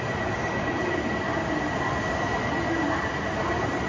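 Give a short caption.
Shinkansen bullet train moving along the platform in Ueno's underground station, a steady loud rumble of wheels and running gear.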